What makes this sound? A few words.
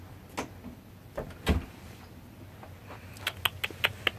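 clicks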